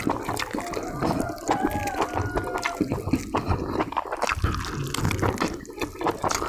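Close-miked eating sounds: wet chewing and lip-smacking with many small clicks, as duck meat from a biryani is chewed and pulled off the bone by hand.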